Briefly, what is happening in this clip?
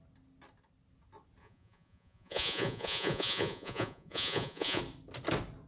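Oliver No. 5 typewriter being typed on, fitted with a No. 9 carriage: quick runs of sharp keystroke clacks from its down-striking typebars, in bursts of several strokes broken by short pauses.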